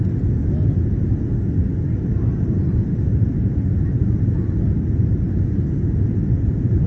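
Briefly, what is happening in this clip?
Steady low rumble of an airliner cabin in the climb after takeoff: the jet engines and the rush of air heard from inside the cabin.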